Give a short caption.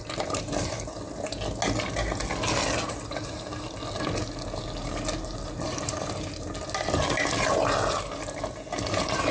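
A spoon stirring chicken pieces through hot oil and tomato in an earthenware pot.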